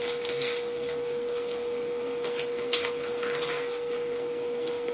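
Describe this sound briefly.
A person chewing and crunching fried chicken.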